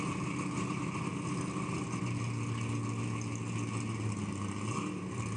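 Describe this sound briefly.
Group C Ford Falcon race car's V8 idling with a lumpy, uneven beat, the throttle blipped several times so the revs rise and fall.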